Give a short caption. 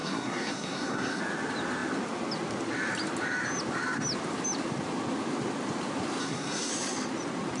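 A newly hatching chick peeping while the eggshell is picked away by hand.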